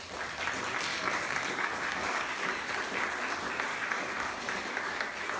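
Audience applauding: dense hand-clapping that starts suddenly and holds steady.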